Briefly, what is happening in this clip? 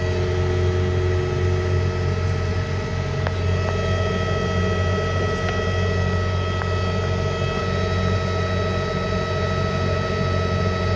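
Electric motor running on a variable frequency drive: a steady hum with several whining tones, the motor apparently overloaded by low output voltage from the drive.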